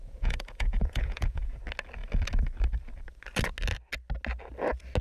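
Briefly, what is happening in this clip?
Dense, irregular knocks, clicks and scrapes of a GoPro's underwater housing being jostled against rock and shell underwater, handled by a crab.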